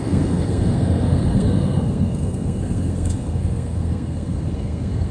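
Steady low road rumble of a car driving at highway speed, heard from inside the cabin: tyre and engine noise, cutting in a split second after a brief silence.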